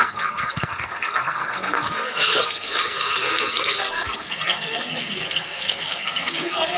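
Kadaknath chicken pieces and potatoes frying in a wok over a wood fire in the juices the meat has released, stirred with a spatula: a steady sizzle, with two louder rushes, one right at the start and one about two and a half seconds in.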